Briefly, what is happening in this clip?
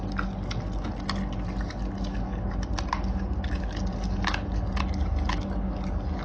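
Staffordshire bull terrier chewing a raw treat: irregular crunches and clicks of its teeth on the food.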